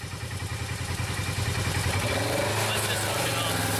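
ATV engine idling steadily, growing louder with a slight rise and fall in pitch in the second half.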